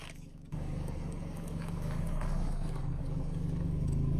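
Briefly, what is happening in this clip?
Car engine running slowly while a tyre rolls over and crushes brittle objects.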